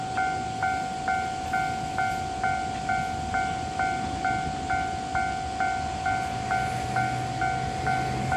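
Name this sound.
level crossing bell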